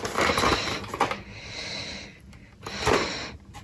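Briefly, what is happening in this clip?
Handling noise from a cardboard VHS slipcase being held and turned in the hand: soft rustling with sharp taps and clicks.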